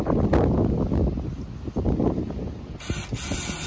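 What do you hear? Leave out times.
Cordless drill boring through the sheet-metal body of a school bus, a loud rough grinding of bit on metal.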